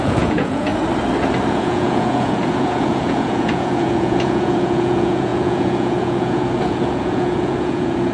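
JCB backhoe loader's diesel engine running steadily under load as the front loader bucket pushes into the soil, with a steady whine held throughout.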